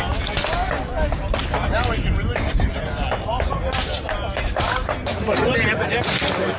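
Scattered gunshots at an outdoor shooting range, sharp pops a second or so apart, over a steady low wind rumble on the microphone and faint background voices.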